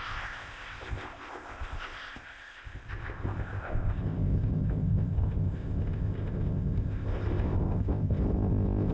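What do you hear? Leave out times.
Wind rushing and buffeting over the microphone during a fast run down a snowy slope, with the hiss of sliding over the snow.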